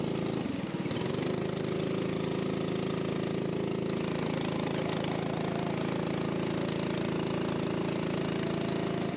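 Racing kart engine running hard at high revs, a steady buzzing note. About half a second in, the note briefly drops and wavers before picking back up, and it dips again right at the end.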